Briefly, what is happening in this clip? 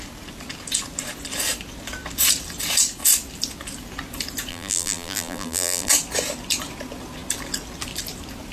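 Close-miked eating of fish curry and noodles: wet mouth sounds of chewing.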